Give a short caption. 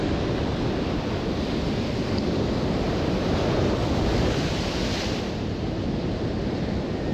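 Ocean surf washing in over shoreline boulders.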